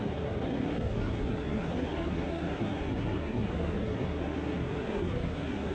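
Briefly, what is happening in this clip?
Large Fendt tractor's engine running hard under heavy load as it spins its tyres in deep mud, with the wheels churning and splashing wet mud and water. The noise is a steady drone under a loud rushing.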